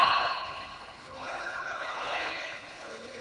ratingen west, sportzentrum, hallenhandball
project: social ambiences/ listen to the people - in & outdoor nearfield recordings